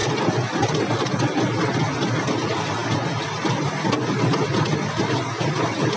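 Hail about 2 to 3 cm across pelting clay roof tiles and rooftops: a loud, steady clatter of countless small impacts, unbroken throughout.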